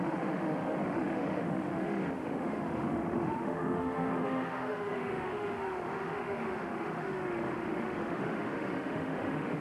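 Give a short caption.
A full field of NASCAR Winston Cup stock cars running their pushrod V8 engines at full throttle after the green flag, a dense wall of engine sound.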